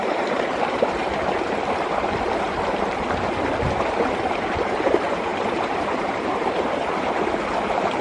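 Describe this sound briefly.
Fast-flowing, rain-swollen stream rushing steadily over rocks through a stone culvert.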